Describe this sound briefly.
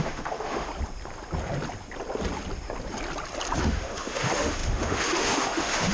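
Plastic sit-on-top kayak on a shallow river: irregular water splashing and dripping around the paddle and hull.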